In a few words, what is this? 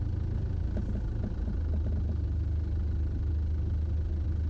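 engine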